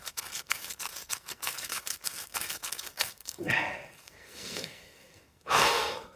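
Knife spine scraped fast along a ferrocerium rod, a rapid run of short rasping strokes, several a second, trying to throw sparks into birch shavings. The scraping stops about three seconds in, followed by two heavy breaths, the second the louder. The rod is not giving a spark, which the user complains of.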